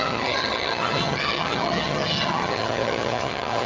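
Raised voices shouting short calls across an open field, several separate shouts over a steady background of outdoor noise.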